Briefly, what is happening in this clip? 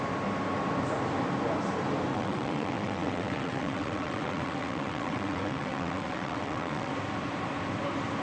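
Steady machinery hum and hiss of a public aquarium hall, with a low drone and a fainter higher tone running through it.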